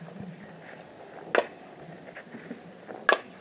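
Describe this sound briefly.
Softball bat hitting pitched balls.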